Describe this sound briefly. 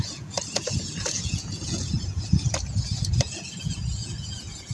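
Footsteps crunching over loose, rocky dirt.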